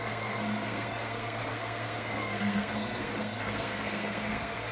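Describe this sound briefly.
Monoprice Maker 3D printer running a print: a steady fan hum with short stepper-motor whirs that come and go as the print head and bed move.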